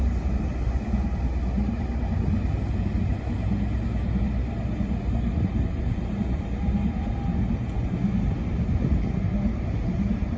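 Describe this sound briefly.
Steady low drone of a grab-crane sand-and-gravel carrier's diesel engine as the ship passes along the canal, with a faint steady hum over the rumble.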